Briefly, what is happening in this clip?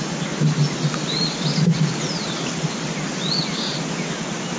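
A bird chirping faintly.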